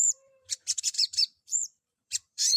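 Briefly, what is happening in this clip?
Male olive-backed sunbird (sogon) calling.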